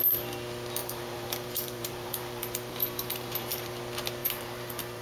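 Steel tire chain links and hook clinking in the hands as the hook is unhooked and moved up one link to tighten the chain: a scatter of light metallic clicks and jingles. A steady low hum runs underneath.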